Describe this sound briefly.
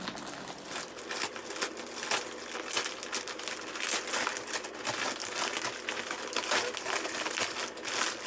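Plastic courier mailer bags crinkling and rustling as they are handled and pulled open.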